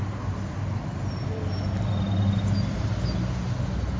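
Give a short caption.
Street traffic.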